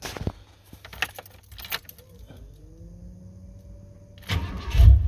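Keys rattle at the ignition and a faint rising whine is heard. About four and a half seconds in, the 1988–1998 Chevy/GMC pickup's engine cranks for only a moment, fires and settles into a steady idle, starting readily on its new ignition coil and distributor cap.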